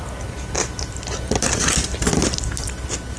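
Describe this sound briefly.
Close-up chewing and crunching of a raw vegetable salad, coming in bursts of crisp crunching, with scattered sharp clicks of cutlery against the plastic container.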